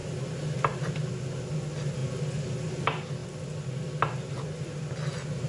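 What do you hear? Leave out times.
Kitchen knife slicing mushrooms on a wooden cutting board.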